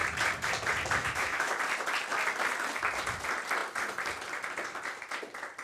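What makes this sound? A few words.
applause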